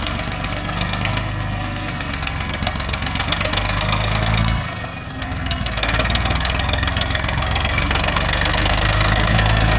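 1966 Massey Ferguson 135's Perkins AD3.152 three-cylinder diesel engine running as the tractor drives. The engine note dips briefly about halfway, builds to its loudest shortly before the end, then falls away.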